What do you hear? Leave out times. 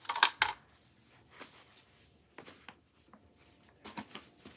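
Scattered light clatters and rustles of toys, boxes and books being picked up and moved by hand.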